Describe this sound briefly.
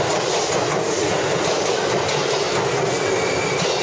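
JR Kyushu 787 series electric limited express running into the platform, its wheels clattering over the rail joints.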